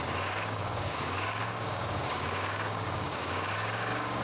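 Throttle-body-injected V8 of a 1988 Chevy pickup running and being revved up and down several times, with a knock the owner takes for rod and crank knock from probably spun bearings.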